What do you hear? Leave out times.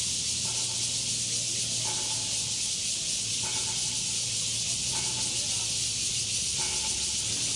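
A steady high-pitched hiss with no break.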